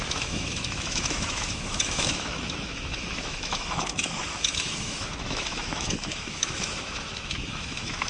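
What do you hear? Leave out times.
Enduro mountain bike descending a dry dirt singletrack at speed: the tyres roll over dirt and loose stones, the bike rattles with many small knocks over bumps, and wind buffets the microphone throughout.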